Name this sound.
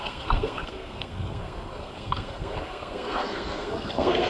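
water splashing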